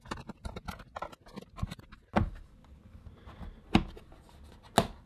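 Plastic housing of a Groov-e Bluetooth soundbar being handled and worked apart, with a run of light clicks and taps, then three sharper clicks spaced about a second or more apart in the second half.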